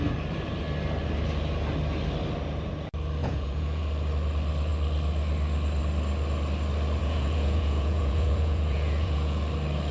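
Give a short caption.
Diesel engine of an Indian Railways train running with a steady, loud low drone.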